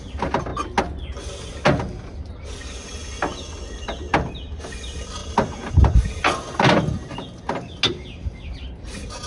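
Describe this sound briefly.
Hydraulic valve lifters and tools being handled in the lifter valley of a V8 engine block.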